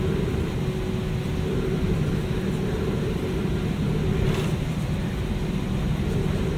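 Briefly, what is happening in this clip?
Cabin noise of an Airbus A320-200 with its IAE V2500 engines running: a steady low rumble with a held hum over it, and a couple of faint ticks.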